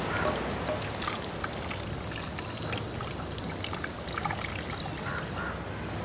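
Ground masala paste and liquid trickling from a clay bowl into an earthen pot of curry, with small scrapes and ticks as fingers scrape the bowl out.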